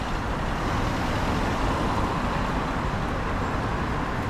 Shaftesbury Square
I learned that they call this junction the “Golden Mile” due to the amount of the surrounding working-class areas, connection to main streets, and the percentage of restaurants or pubs connected to it. Perhaps this is why it felt uneasy when I began the recordings in March and there was no one around because everyone was told to be home and this area would usually have a larger number of the population surrounding or walking about. Returning to this spot after all these months felt like almost nothing had happened, that we just skipped 6-months of lockdown and everyone returned to what they were doing before that. Traffic, people, restaurants, pubs, they were all there and functioning again. I could not tell in this particular moment that anything had happened to Belfast.
Northern Ireland, United Kingdom, August 2020